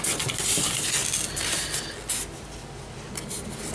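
Cardstock being handled and pressed flat on a cutting mat: papery rubbing and light taps, thinning out after about two seconds.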